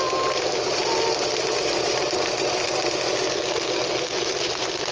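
A boat's engine running steadily while under way, under a constant rush of wind and water noise with scattered small crackles.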